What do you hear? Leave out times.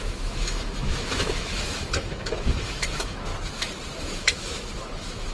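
Steady low hum and hiss of background noise, with about a dozen faint, irregular clicks and taps scattered through it.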